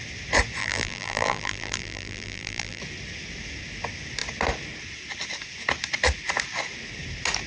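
Plastic spatula scraping and tapping pressed eyeshadow in a plastic palette: scattered short scratchy clicks, the sharpest about halfway through, with a cluster of them near the end.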